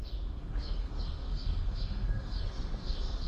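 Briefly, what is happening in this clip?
Designed ambient soundscape: rapid high chirping repeating steadily over a low rumble, with a few faint clicks.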